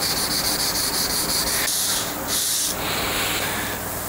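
Hand sanding block rubbed along the edge of a guitar neck's fretboard to ease its sharp edge. It makes quick, faint scratchy strokes, then two longer, louder hissing strokes about two seconds in.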